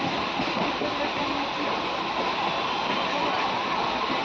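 A passenger train's carriages passing on the next track, heard through an open coach window: a steady running noise of wheels on rails.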